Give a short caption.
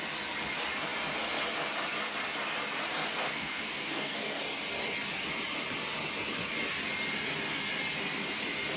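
Hose-fed dog grooming dryer blowing a steady rush of air over a wet puppy's coat, the hiss swelling and easing as the nozzle is moved.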